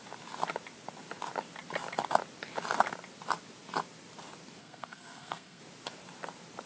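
A hairbrush stroking through a doll's long hair: a run of short, scratchy brushing sounds, closely spaced in the first half and thinning out later.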